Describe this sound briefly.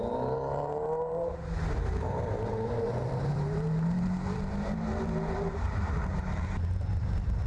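Tuned cars accelerating away one after another, engines revving up and dropping back as they change gear, over a steady low engine rumble.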